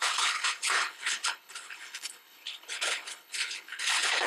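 A cardboard carton of frozen strawberries being opened with short crackling rustles, then the hard frozen berries tipped into a stainless-steel Thermomix mixing bowl, clattering and rattling, loudest near the end.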